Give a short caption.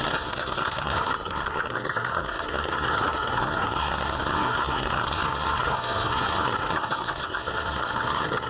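Geese honking repeatedly.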